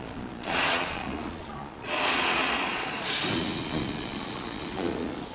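Tobu 20050 series electric train's compressed-air system letting out three loud hisses in a row, each lasting about a second, over a low steady rumble.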